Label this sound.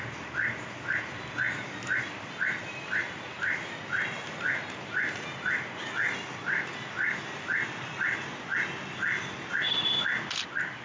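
chirp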